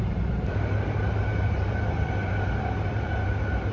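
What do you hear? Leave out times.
Inside an older-fleet BART rapid-transit car running at speed: a loud, steady rumble of wheels on rail and running gear.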